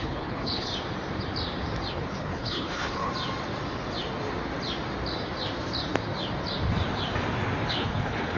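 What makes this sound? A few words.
bird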